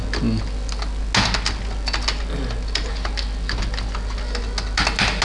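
Computer keyboard being typed on: scattered single keystrokes, a sharper one about a second in, and a quick run of clicks near the end.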